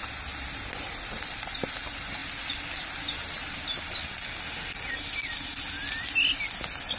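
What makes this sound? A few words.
frying food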